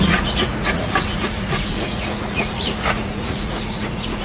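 Gritty pumice substrate being worked into a large bonsai pot with a stick and gloved hands: a few scattered soft clicks and crunches of grit, the sharpest about half a second in. Birds call in the background.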